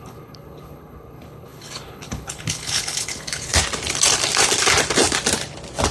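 Foil wrapper of a Topps Chrome baseball card pack crinkling as it is torn open by hand. The crinkling starts about two seconds in, is loudest in the middle, and stops shortly before a single knock near the end.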